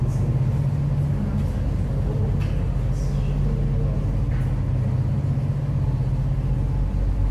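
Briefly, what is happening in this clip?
Steady low drone of an inland tanker barge's diesel engine as the vessel motors slowly past.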